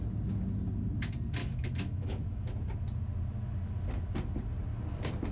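Drag car engine running steadily, heard from inside the cockpit as a loud, even low rumble. Two clusters of sharp clicks and knocks, one a little over half a second in and one near the end, come as the driver takes his helmet off.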